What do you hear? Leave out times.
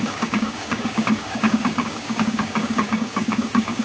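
Metal spatula scraping and clinking rapidly against a metal kadai as a masala paste with yogurt is stirred and fried, the oil sizzling.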